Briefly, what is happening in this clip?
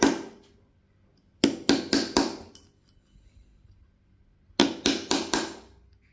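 A hammer tapping a metal pin set in the brass head of a spent shotgun shell, in four quick bursts of about four blows each, every blow with a short metallic ring. It is flattening the burr inside the primer hole to close the hole a little.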